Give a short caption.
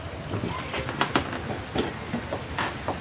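Screwdriver and plastic corner-lamp housing clicking and tapping as the lamp is worked into place beside a car headlight.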